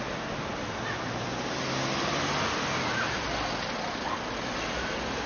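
Steady city street traffic noise: a continuous wash of road vehicles running and passing.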